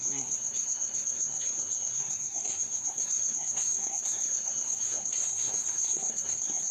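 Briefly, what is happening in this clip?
An insect trilling steadily in a high, rapidly pulsing tone.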